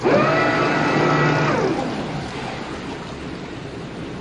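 A motor yacht's electric thruster running in one burst of about a second and a half: its whine rises as it spins up, holds, and falls away as it stops, over a steady background rumble.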